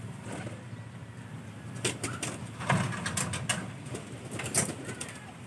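Racing pigeons cooing in a wire-mesh loft. Over the cooing come sharp clicks and knocks, loudest about two and a half seconds in and again about four and a half seconds in, as a returned pigeon is reached for and lifted out of the loft's trap by hand.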